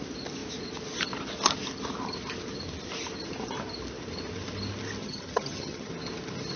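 An adult dog and a puppy play-mouthing each other: soft mouth and fur-rubbing sounds with a few sharp clicks of jaws or teeth, the loudest about one and a half seconds in and again a few times near the end.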